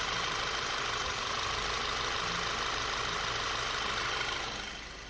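2012 Volkswagen Tiguan's 2.0 TSI petrol four-cylinder idling steadily under an open bonnet, growing quieter about four and a half seconds in. The engine has a weak ignition coil that misfires only under heavy load, not at idle.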